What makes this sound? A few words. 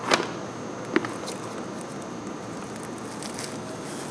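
screwdriver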